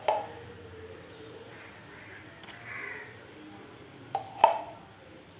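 A steel spoon knocking against a steel saucepan, two sharp clinks near the start and two louder ones about four and a half seconds in, as ghee is tapped off the spoon into thick custard halwa.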